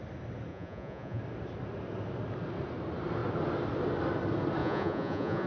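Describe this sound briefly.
Airbus A330-200's Rolls-Royce Trent 700 turbofans at takeoff thrust during the takeoff roll.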